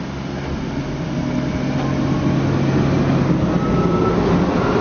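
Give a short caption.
1955-built electric railcar of the Drachenfelsbahn, a metre-gauge Riggenbach rack railway, running close past: a steady mechanical running sound with a faint whine rising in pitch, growing louder as it nears and loudest as it passes.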